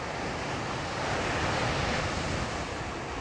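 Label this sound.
ocean waves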